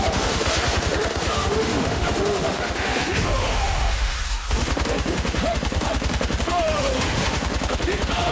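Automatic gunfire: a fast, continuous rattle of shots that eases off briefly near the end.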